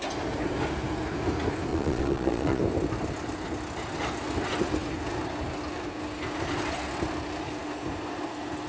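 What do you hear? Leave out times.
Excavator and dump truck diesel engines running steadily with a held whine, and sharp clanks of rock and bucket striking.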